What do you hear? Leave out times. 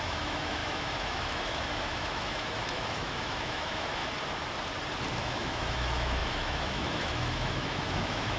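Steady rain falling and pattering on a corrugated roof and leaves.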